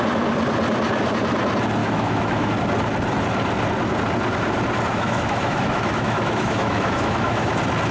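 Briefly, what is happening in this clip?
Lippel RAPTOR 900 mobile wood chipper running steadily under load: its 318 hp diesel engine drones while the cutting system grinds recycled wood and pallets into chips.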